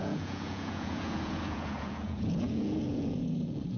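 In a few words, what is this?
race car engine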